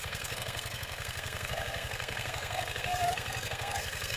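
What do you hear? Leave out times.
Piaggio MP3 500 scooter's single-cylinder engine running.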